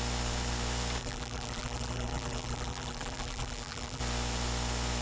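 Steady low electrical mains hum with its overtones, picked up by the recording. A few faint clicks come through about halfway.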